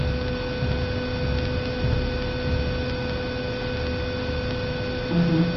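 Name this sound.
dog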